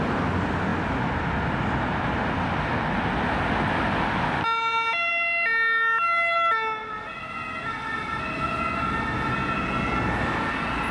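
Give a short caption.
Road traffic noise from passing cars.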